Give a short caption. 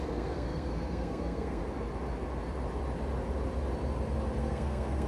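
Union Pacific diesel-electric locomotive idling at a standstill.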